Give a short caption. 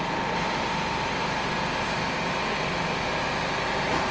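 Steady hum and rumble of equipment inside a Stockholm Metro C14 subway car, with a faint constant whine throughout.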